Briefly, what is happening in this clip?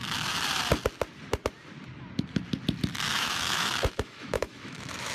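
Fireworks display: a continuous run of sharp bangs from shells bursting, some in quick clusters, with stretches of hissing crackle from the burning stars in between.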